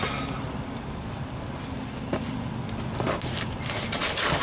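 Footsteps on dirt and the scattered knocks and scrapes of wooden log poles being handled. The knocks come a few at a time, busiest with a rustling scrape near the end.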